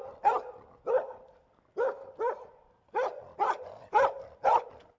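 A dog barking: nine sharp barks, mostly in quick pairs about half a second apart, stopping shortly before the end.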